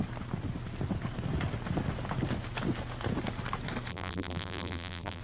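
Hoofbeats of several horses being ridden up, a rapid irregular clatter that grows louder over the first half and eases toward the end.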